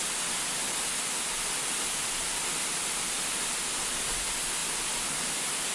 台灣宜蘭縣南澳鄉東岳村 - 新寮瀑布 xin liao waterfall